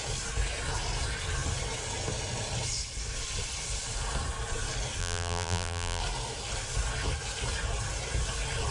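Garden hose nozzle spraying water into a motorhome's waste water tank through its cleaning hatch: a steady rush and splash of water churning in the tank, with a low rumble under it, as the tank is flushed clean.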